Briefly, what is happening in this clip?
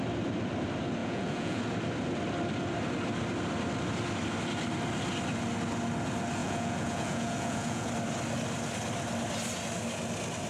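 Norfolk Southern mixed freight train's cars rolling by: a steady loud rumble and clatter of steel wheels on the rails, growing slightly louder over the stretch.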